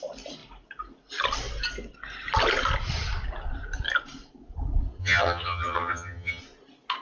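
A drink poured from a metal cocktail shaker into glass tumblers, splashing in several short pours, with a few clicks near the end.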